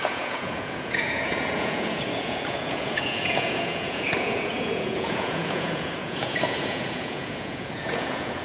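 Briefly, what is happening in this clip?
Badminton rallies: rackets hitting a shuttlecock in a string of sharp smacks, with short, high squeaks of court shoes on the court mat between them.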